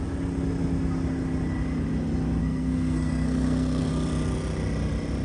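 A vehicle engine running steadily with a low, even hum, over city street noise.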